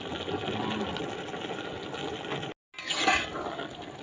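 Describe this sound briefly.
Taro stolons frying in a pan with a steady sizzle and a few clicks.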